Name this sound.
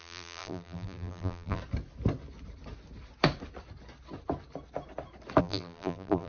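plastic sheet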